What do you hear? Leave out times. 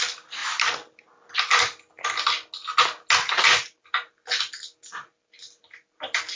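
A kitten's claws scratching and raking at a sisal-rope scratching post: a run of short raspy scratches with brief pauses between them.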